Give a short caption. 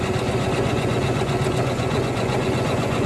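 Janome 500E embroidery machine running, stitching out a design: a rapid, steady patter of needle strokes over a low machine hum. It gets louder.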